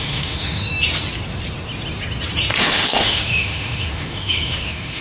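Small birds chirping in short, high calls over outdoor ambience, with a brief loud burst of noise about three seconds in.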